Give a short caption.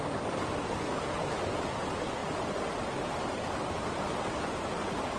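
Steady, even rushing noise with no distinct events: a continuous ambience bed.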